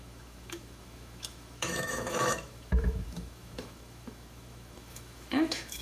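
Kitchen handling sounds as light soy sauce is measured from a plastic bottle with a metal spoon into a pot: a few faint clicks, a short pour about one and a half seconds in, a knock about two and a half seconds in as the bottle is set down, and clattering of utensils near the end.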